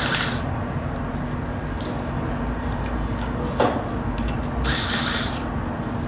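Electric screwdriver running in two short bursts, at the very start and about four and a half seconds in, backing out the small screws that hold a laptop hard drive in its caddy. A single sharp click comes just before the second burst, with faint small ticks of metal parts.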